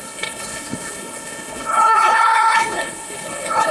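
A long, drawn-out shouted word of parade-ground drill command, rising into a single held pitch for about a second. A second, shorter shouted command follows near the end.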